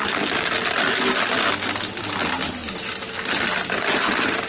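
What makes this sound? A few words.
vacuum cleaner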